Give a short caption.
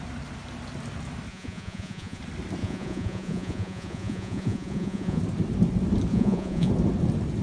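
Steady rain falling during a thunderstorm.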